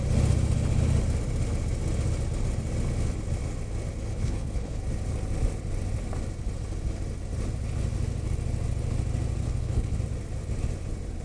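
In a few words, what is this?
motorcycle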